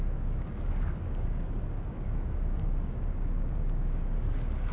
wavelets on a landing ramp ... lavalier mics clipped to baseball cap ... background noise ... traffic ... boats ... rain ... bird call from oystercatcher ... lesser black-backed gull ... herring gull ... golden plover ... redshank ...